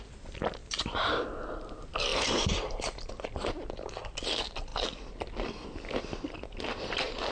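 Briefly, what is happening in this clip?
A person biting and chewing crispy lechon kawali (deep-fried pork belly) close to the microphone: loud, irregular crunching that goes on throughout, with wet chewing between the bites.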